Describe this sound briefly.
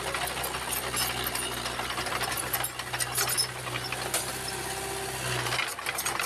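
Komatsu bulldozer's diesel engine running steadily under load, with frequent clanks and rattles.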